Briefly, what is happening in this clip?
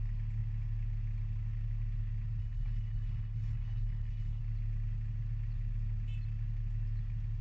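Car engine and road noise heard from inside the cabin while driving: a steady low drone.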